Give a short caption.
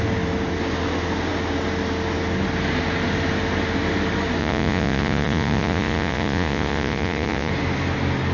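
Steady machinery drone of an offshore drilling platform's drill floor: a low hum with a constant mid-pitched tone over a wash of mechanical noise.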